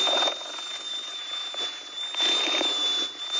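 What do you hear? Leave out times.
Vacuum cleaner running with a steady high whine while its crevice nozzle sucks across trunk carpet; the rush of air rises and falls as the nozzle is pressed into the carpet and moved.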